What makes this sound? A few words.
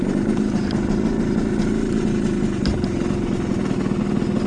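motorbike engine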